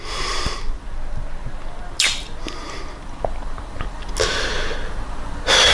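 Heavy, noisy breathing of a man with a sinus infection and blocked nose: four short breaths or sniffs, the loudest near the end.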